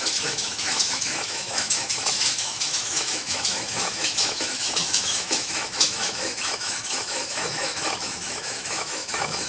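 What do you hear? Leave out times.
Straight razor being stroked back and forth flat on a wet sharpening stone.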